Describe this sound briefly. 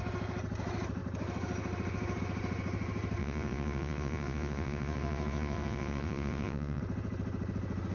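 Yamaha ATV engine idling steadily with an even, rapid pulse, the machine sitting under load as its winch hauls a tipped snowmobile up the slope.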